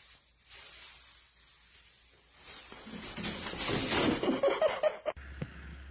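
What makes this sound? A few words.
plastic bag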